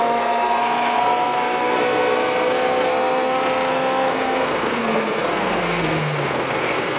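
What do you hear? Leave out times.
Honda CR-X's four-cylinder engine heard from inside the car at full throttle.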